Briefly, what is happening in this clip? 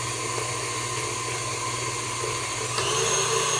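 Electric tilt-head stand mixer running steadily as it beats cocoa buttercream frosting.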